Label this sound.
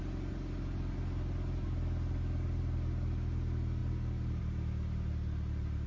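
car exhaust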